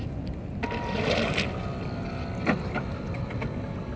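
Steady low wind rumble on the microphone, with a short rush of water lapping against the stone shore about a second in and a single light knock near three seconds.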